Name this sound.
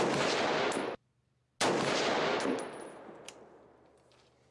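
rifle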